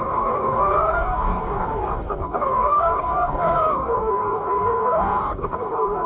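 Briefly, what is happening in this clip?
Losi 22S SCT RC short-course truck's brushless electric motor whining, its pitch rising and falling with the throttle, over a low rumble from the wheels running on grass. A steady high tone runs under it.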